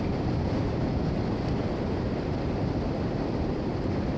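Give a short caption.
Steady wind and road rush on a camera riding on a moving motorcycle.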